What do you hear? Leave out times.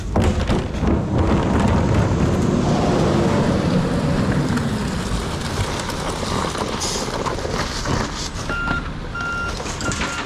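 Garbage truck running, with repeated clanks and knocks.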